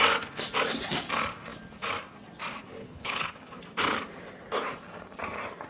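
A dog making a series of short, breathy, noisy sounds close up, roughly one every half second to second, while mouthing and playing with a rubber ball toy.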